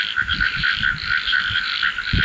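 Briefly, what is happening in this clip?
A chorus of frogs calling in a rapid, continuous stream of short pulsed croaks.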